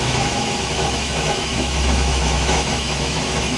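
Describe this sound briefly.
Original Prusa i3 3D printer at work: its stepper motors and cooling fans run steadily while the print head lays down a layer.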